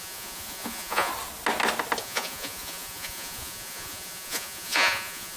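A run of light plastic clicks and rattles from the waffle maker's power cord and plug being handled, then one sharp, louder click about five seconds in as the plug is pushed into a wall multi-socket.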